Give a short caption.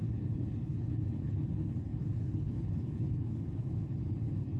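Steady low cabin rumble of a jet airliner in flight, engine and airflow noise heard from inside the cabin, even throughout with no changes.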